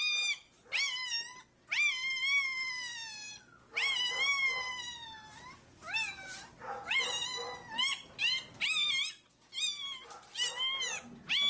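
Newborn Rottweiler puppy crying out with a string of shrill, high-pitched squeals as its tail is docked. Each cry rises then falls in pitch, and after a long cry near the start they come shorter and faster.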